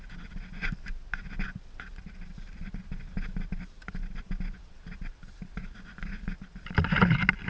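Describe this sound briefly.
Footsteps and rustling of people hiking through grass and brush in the woods, over the low rumble of a handheld camera being carried.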